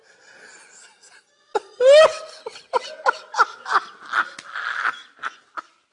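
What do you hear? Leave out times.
A man laughing helplessly.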